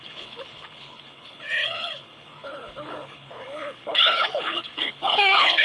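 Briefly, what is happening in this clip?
A toddler's high-pitched squeals and wordless vocalizing.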